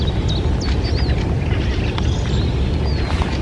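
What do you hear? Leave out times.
Common chiffchaff singing its string of quick, repeated high notes, mixed with other birdsong, over a steady low rumble.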